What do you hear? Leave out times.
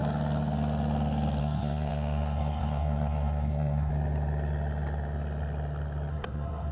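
Cessna 172 single-engine propeller plane taking off.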